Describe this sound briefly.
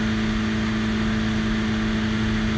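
Light biplane's piston engine and propeller running steadily in flight, a constant drone with a strong steady tone and no change in power, over a rush of airflow noise across the wing-mounted microphone.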